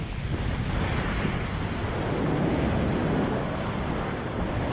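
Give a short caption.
Sea water lapping around a surfboard, with wind on the microphone.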